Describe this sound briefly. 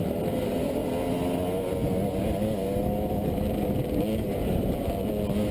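Dirt bike engine running under way, heard from the rider's helmet, its pitch repeatedly rising and falling with throttle and gear changes.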